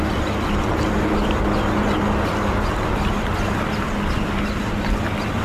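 Small waves lapping and slapping against a boat's hull, with scattered small splashes over a steady low hum.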